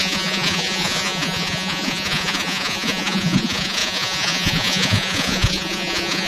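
Heavy rain pouring down and splashing onto a flooded road in a steady hiss. A few short, low thumps and rumbles come about halfway through.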